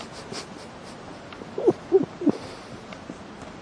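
A toddler's voice making three short hooting vocal sounds in quick succession about two seconds in, each bending in pitch. A few light taps come near the start.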